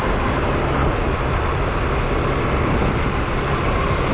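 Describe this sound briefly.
Steady running noise of a moving vehicle, with a low engine hum and road and wind noise, heard from on board while travelling along the highway.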